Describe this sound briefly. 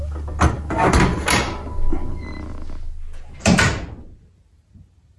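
Cast-iron wood stove door being swung shut and latched: a string of metallic clanks and knocks.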